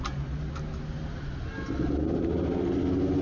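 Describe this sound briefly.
Steady low vehicle and traffic rumble, with a cluster of sharp clicks as a car's fuel cap is unscrewed.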